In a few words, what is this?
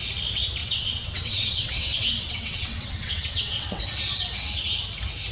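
birds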